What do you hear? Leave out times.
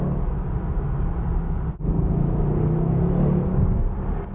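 Tuned 600 hp Mercedes CLS 63 AMG V8 heard from inside the cabin while driving at town speeds. The deep engine and exhaust note rises and falls with the throttle, with a few brief breaks.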